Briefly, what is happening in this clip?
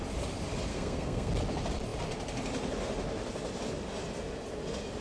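Freight train of autorack cars passing close by: a loud, steady rumble with the clickety-clack of wheels over the rails.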